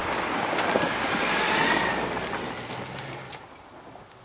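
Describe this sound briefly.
Ford Expedition SUV driving along a dirt trail: tyres on loose dirt and gravel with a low engine hum underneath.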